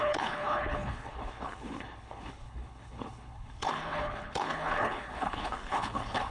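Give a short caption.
9mm EAA/Tanfoglio Witness Elite Limited pistol firing about ten shots, mostly in quick pairs.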